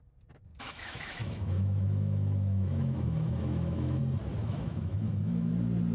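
Turbocharged car's engine pulling away and accelerating on a test drive, running on a freshly installed fuel system. A short hiss comes about half a second in, then a loud engine note whose pitch steps up and down a few times.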